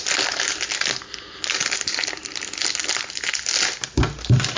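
Foil ration packet crinkling and rustling in bursts as it is handled and biscuits are taken out, with a brief low sound near the end.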